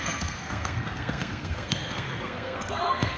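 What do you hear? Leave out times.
A futsal ball being kicked and bouncing on a hardwood gym floor, short thuds scattered throughout, with indistinct voices calling out at several points.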